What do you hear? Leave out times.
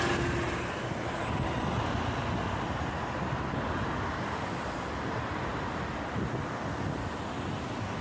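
Steady downtown street traffic.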